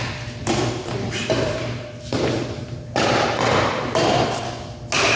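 A run of about eight knocks or thuds at uneven spacing, each sharp at the start and dying away with room echo.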